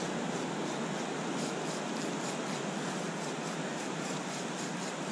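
Spinning reel's drag buzzing steadily with fine rapid clicks as a large hooked ray strips line off the spool against it. The fish is running and can't be stopped.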